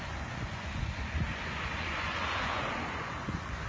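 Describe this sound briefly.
Road traffic: about four vehicles pass one after another, each swelling and fading, over a low rumble of wind on the microphone.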